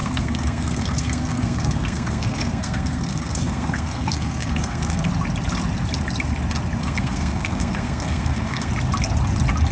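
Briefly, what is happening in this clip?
Clear, rocky stream running over a small cascade: steady rushing and splashing of water close up.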